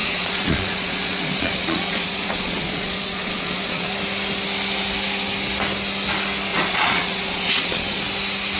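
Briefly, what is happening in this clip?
Carpet-cleaning extraction wand drawn across carpet, its suction giving a steady hiss over a steady machine hum.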